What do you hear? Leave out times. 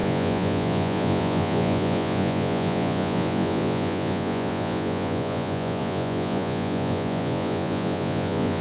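Spring-fed mountain stream rushing and splashing as whitewater over boulders and small cascades, a steady, loud, unbroken rush.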